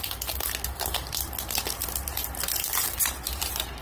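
Foil wrapper of a 2021 Bowman Chrome trading card pack crinkling and tearing in the hands as the pack is opened, with a steady run of irregular crackles that thins out near the end.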